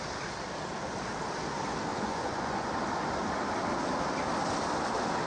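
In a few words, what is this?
traffic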